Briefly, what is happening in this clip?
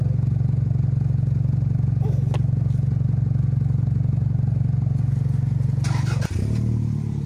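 Toyota Celica GT-Four's turbocharged four-cylinder engine idling through a large-bore tailpipe, loud and steady close to the pipe.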